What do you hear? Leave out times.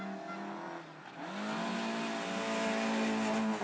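Several Lada saloon race cars with four-cylinder petrol engines, revved hard and overlapping. Their pitch climbs and drops again and again with throttle and gear changes.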